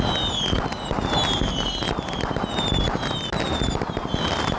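Fireworks: a dense run of bangs and crackles, with short falling whistles repeating every half second or so.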